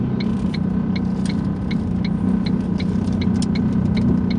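Car turn-signal or hazard-flasher relay ticking evenly, about two and a half ticks a second, over the steady low hum of the car's cabin.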